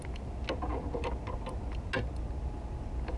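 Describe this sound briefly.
Irregular knocks and clicks on a plastic fishing kayak and its tackle while a hooked cobia is fought alongside.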